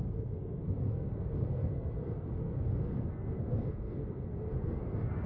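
Strong wind buffeting the microphone with a rough low rumble. Under it, the CFM56 jet engines of an approaching Boeing 737-800 on final approach whine faintly, the whine rising slightly in pitch and growing louder near the end.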